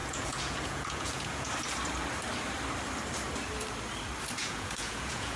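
Metal kebab skewers clinking in short sharp clicks as skewers of raw minced kebab are lifted and handled, over a steady low hum.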